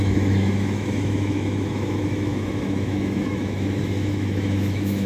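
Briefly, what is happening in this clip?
Diesel engines of a tracked rice-hauling cart and a Kubota combine harvester running steadily at an even pitch, a low drone.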